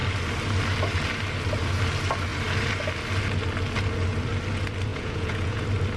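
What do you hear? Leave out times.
Chicken, egg and rice-noodle stir-fry sizzling steadily in a frying pan as it is stirred and tossed with a spatula, with a few sharp ticks of the spatula against the pan.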